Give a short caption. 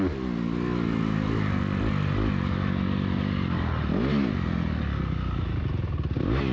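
Motocross dirt bike engine, heard from the bike itself, revving hard and dropping back again and again as the rider works the throttle and gears around the track.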